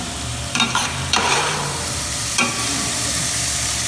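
Diced sausage sizzling as it browns in butter in an aluminium pot. A metal spoon stirs it, clanking sharply against the pot a few times in the first three seconds.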